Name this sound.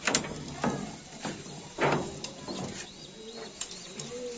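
pigeon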